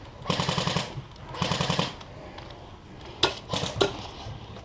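Airsoft electric LMG firing two short full-auto bursts, then a few single sharp clicks near the end. The shooter says its battery is going dead.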